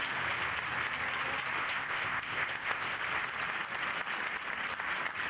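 An audience applauding in a hall: dense, steady clapping from many hands, easing slightly near the end.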